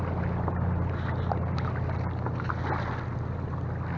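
Steady wind rumble on the microphone over choppy sea water lapping and splashing against an inflatable kayak, with small scattered splashes.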